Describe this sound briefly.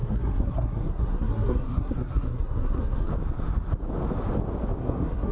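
A car driving at speed on a track, heard as steady wind buffeting on the microphone and tyre and road roar with the engine underneath.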